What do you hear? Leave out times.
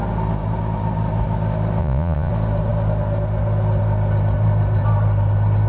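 Ferrari FF's V12 engine idling steadily just after start-up, through its exhaust.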